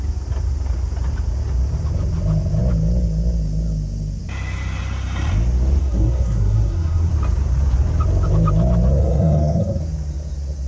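Subaru WRX STI's EJ20 turbo flat-four running at low revs as the car drives slowly past and turns away. The sound jumps at an edit about four seconds in and cuts off abruptly just before the end.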